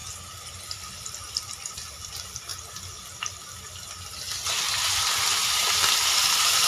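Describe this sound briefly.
Chopped onion, garlic and ginger sizzling in hot oil in a stainless steel pot.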